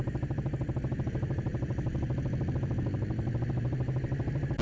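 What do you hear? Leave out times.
KTM Duke 200's single-cylinder engine heard from a camera mounted on the bike: it runs steadily.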